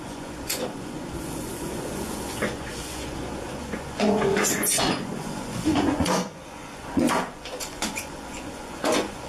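Cotton fabric being rustled and shifted on a sewing table, with a handful of short knocks and clicks spread through, as the pinned patchwork piece is turned and set in place at the sewing machine.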